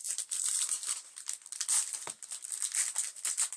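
Foil wrapper of a Pokémon TCG Platinum booster pack crinkling and rustling in irregular crackles as it is torn open by hand.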